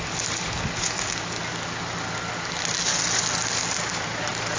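Footsteps crunching through dry leaf litter and twigs in irregular crackling bursts, heaviest about a second in and again past the middle, over a steady low hum.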